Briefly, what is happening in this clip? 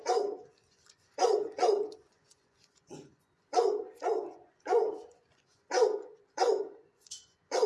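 A shelter dog barking in its kennel in clusters of two to four quick barks.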